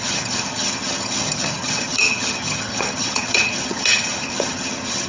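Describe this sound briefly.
Wooden rolling pin rolling out pizza dough on a floured wooden board: faint rubbing with a few light knocks of the pin and dough against the board, over a steady low hum.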